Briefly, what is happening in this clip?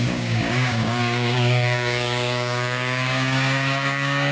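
Tuned Fiat 500 hillclimb racing car's engine revving hard, its pitch climbing through the gears and dropping back on the lift-off and braking for the bends.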